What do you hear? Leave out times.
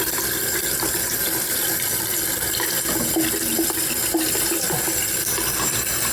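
Bathroom faucet turned on and running steadily into a sink, the stream splashing over a small dog figurine held under it and draining into the basin.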